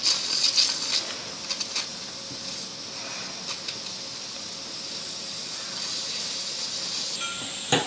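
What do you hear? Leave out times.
Dental surgical suction hissing steadily in the mouth during suturing, with a few brief louder bursts.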